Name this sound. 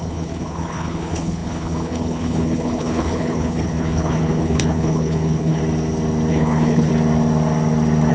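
engine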